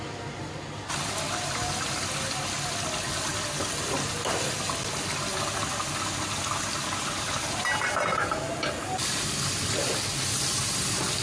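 Chicken karahi gravy simmering in a steel karahi over a gas flame, with a steady sizzling, bubbling hiss. A metal ladle stirs and scrapes in the pan, with a few clinks, most of them about seven and a half to eight and a half seconds in.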